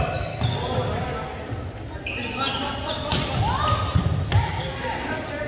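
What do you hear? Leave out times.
Echoing gym sound of an indoor volleyball match: shouting voices from players and spectators, with sharp hits and bounces of the ball on the hardwood.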